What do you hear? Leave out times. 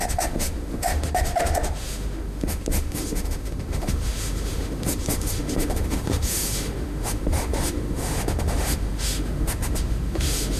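Pencil scratching on paper in short sketching strokes, with one longer rubbing stroke.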